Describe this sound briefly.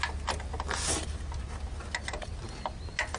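Hands refitting a part deep in a boxer engine's cramped engine bay during a spark-plug change: scattered light clicks and taps of parts being handled.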